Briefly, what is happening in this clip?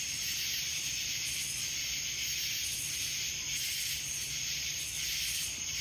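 Cicadas chorusing in a steady, unbroken high-pitched drone, over a low background rumble.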